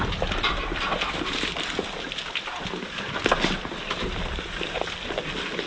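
Goats feeding at a wooden trough, crunching grain, with many scattered small clicks and knocks as they jostle against the boards and shuffle their hooves.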